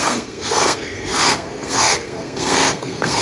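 Lint roller rolled back and forth over black cloth to pick up cat hair: a rubbing stroke about twice a second.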